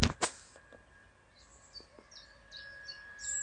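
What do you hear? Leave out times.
A few sharp handling knocks, the loudest sound here.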